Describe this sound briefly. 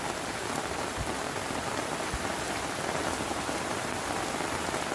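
Heavy rain shower falling steadily, a dense even hiss of drops.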